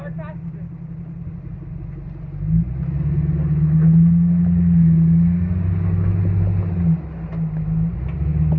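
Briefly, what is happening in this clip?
Jeep Grand Cherokee engine working under load as the 4x4 crawls up a steep rocky climb.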